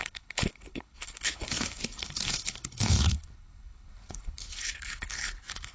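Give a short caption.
Close-miked crunching, scraping and tearing as pressed powder cosmetics are crushed and broken apart with a clear tool. The sounds come as a string of separate strokes and sharp clicks with short quiet gaps between them.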